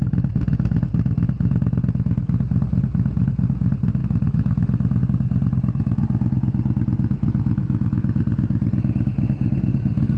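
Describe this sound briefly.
Yamaha Bolt 950's air-cooled V-twin idling steadily through a custom slip-on exhaust, with a heavy, tight bass note.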